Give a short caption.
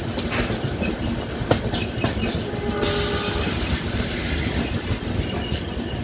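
Passenger train running along the track, heard from on board: a steady rumble with the clickety-clack of wheels over rail joints and stretches of louder hiss now and then.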